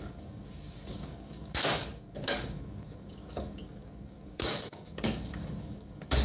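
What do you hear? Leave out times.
Irregular sharp clicks and knocks of an HP LaserJet printer's plastic and sheet-metal parts being handled and fitted back together during reassembly.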